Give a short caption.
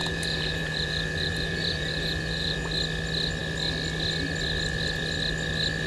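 Night insect chorus.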